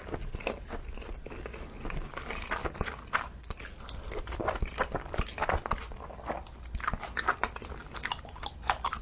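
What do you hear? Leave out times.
A person biting and chewing a seaweed-wrapped gimbap roll, crunching in quick, irregular crackles.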